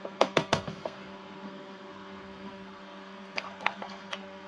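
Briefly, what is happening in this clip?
Small plastic toy cookware pieces being set down and handled on a hardboard surface.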